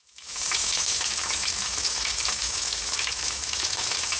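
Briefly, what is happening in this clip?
T-bone steaks sizzling on a grill in perforated aluminium grill trays, fat spitting in a dense, steady crackle.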